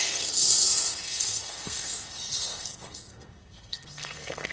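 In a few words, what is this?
hose water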